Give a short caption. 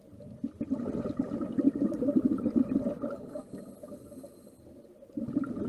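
Scuba diver breathing through a regulator underwater.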